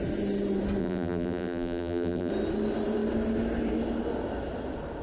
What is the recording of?
Soundscapes > Urban
Passing Tram 16
city, field-recording, outside, street, traffic, tram, trolley, urban